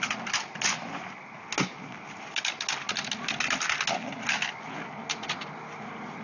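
Clatter stick rattling in quick runs of sharp clacks, with one heavier crack about one and a half seconds in; the clacking dies away about two-thirds of the way through.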